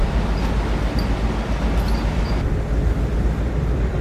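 Steady low rumble of a ship's engines and deck machinery, with a hiss of wind over the open deck and a few faint high ticks. The hiss drops about two and a half seconds in.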